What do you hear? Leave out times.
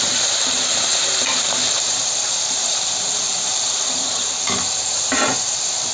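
Puris deep-frying in hot oil.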